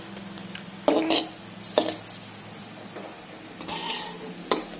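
A metal slotted spoon clinking and scraping against a metal kadai while turning bread frying in a little oil: a few sharp clinks with short scrapes, over a steady low hum.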